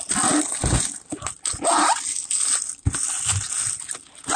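Plastic shrink wrap on a cardboard trading card box crinkling and tearing under gloved hands, with a few short knocks as the box is handled.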